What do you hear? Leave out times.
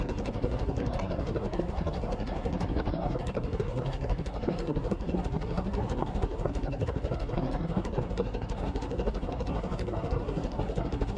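A 15-inch gauge steam train, hauled by the locomotive River Mite, running steadily along the line: a continuous, unbroken running noise from the train under way.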